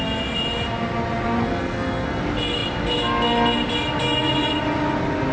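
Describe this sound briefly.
Several car horns honking at once, held and overlapping, from a queue of stopped cars.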